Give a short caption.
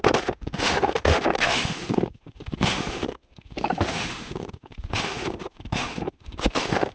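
Red snow shovel scraping and pushing snow across a wooden deck in repeated, irregular strokes, with knocks as the blade hits the boards.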